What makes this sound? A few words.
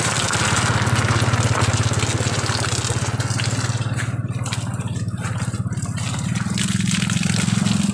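garden hose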